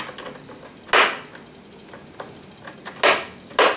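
Hand screwdriver working a screw into the rear panel of a Synology DS218play NAS case: three sharp clicks, one about a second in and two close together near the end, with faint ticks between.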